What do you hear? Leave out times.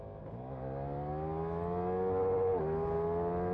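Ducati Diavel V4's 1158 cc V4 engine heard from the rider's seat: a steady note while cruising.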